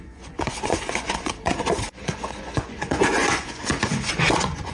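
Hands handling and opening a small cardboard gift box: an irregular run of short clicks, taps and rustles of card.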